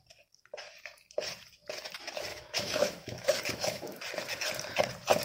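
Plaster of Paris paste being stirred in a plastic bucket: a gritty scraping and crunching, sparse at first and quicker and louder from about halfway through.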